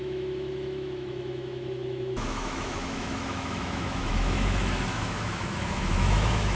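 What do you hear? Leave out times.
Infiniti M35's V6 idling steadily through its exhaust.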